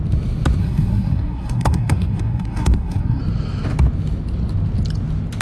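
Unhurried typing on a computer keyboard: separate key clicks at uneven spacing, the loudest roughly once a second, over a faint steady low hum.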